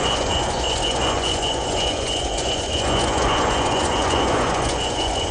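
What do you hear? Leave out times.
Night ambience: a cricket chirping in rapid, even pulses over a low, rising and falling rushing noise.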